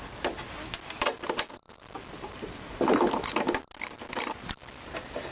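Spark plug being unscrewed from a small lawn mower engine's cylinder head with a hand wrench: irregular metal clicks, scrapes and rattles of the tool and hands on the engine, busiest about three seconds in.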